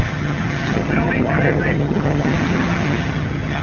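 Wind buffeting the microphone and sea water rushing around a sportfishing boat's stern, over a steady low rumble from the boat.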